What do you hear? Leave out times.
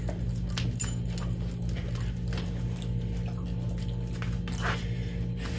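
A dog moving about: scattered light clicks and taps over a steady low hum.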